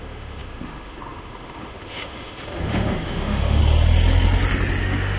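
A motor vehicle's engine rumbling low, swelling about two and a half seconds in and loudest a second later, with a brief click a little before.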